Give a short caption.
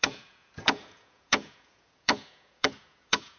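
Axe chopping into a log.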